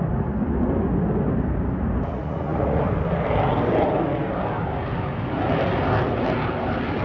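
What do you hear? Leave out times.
Sukhoi twin-engine fighter jets flying overhead.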